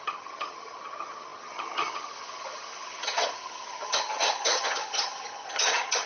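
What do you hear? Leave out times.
Sharp clicks and snips of hand wire strippers and pliers cutting and stripping electrical cable at a junction box.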